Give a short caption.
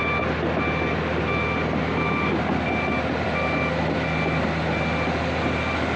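John Deere 850J crawler dozer's diesel engine running steadily.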